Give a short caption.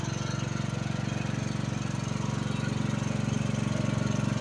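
Craftsman LT1000 riding lawn mower engine running steadily.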